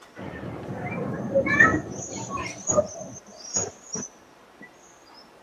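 Sheets of paper being handled and turned over close to a table microphone: rustling and crackling for about four seconds, with a few sharp crinkles and clicks, then dying away.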